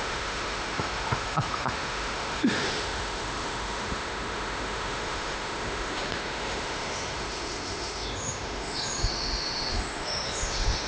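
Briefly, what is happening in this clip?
Steady rushing of a shallow burn over stones, with a songbird singing two similar high phrases well apart.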